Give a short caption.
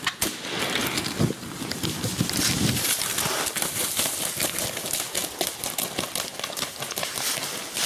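Wild turkeys calling.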